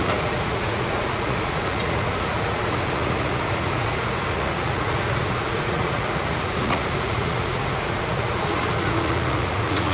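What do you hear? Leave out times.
Case 770 EX backhoe loader's diesel engine running steadily.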